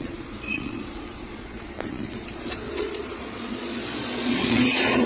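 A motor vehicle's engine and tyres rising and fading, loudest about five seconds in, over a quiet background. A single sharp click comes about two seconds in.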